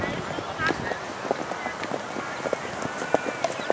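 Football pitch sounds: distant players' voices calling, with scattered short thuds of running footsteps.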